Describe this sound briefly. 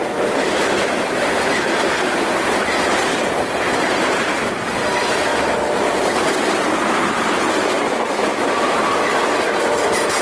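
Freight train passing at speed.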